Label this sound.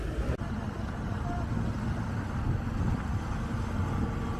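boat engine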